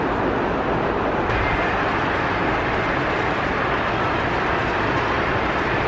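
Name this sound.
rain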